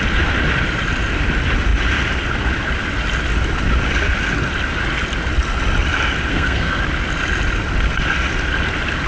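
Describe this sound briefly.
Kayak being paddled, with water sloshing and paddle strokes over a steady hiss and a low rumble.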